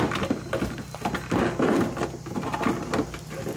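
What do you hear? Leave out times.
Hand tools at work on top of a Suzuki K6A engine: a ratchet wrench on a long extension clicking in quick runs, mixed with knocks and clatter of tools and parts, as the spark plugs are loosened and removed.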